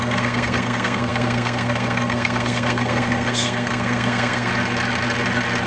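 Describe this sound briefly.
Metal lathe running steadily with a constant motor hum, turning a steel part down by a few thousandths of an inch.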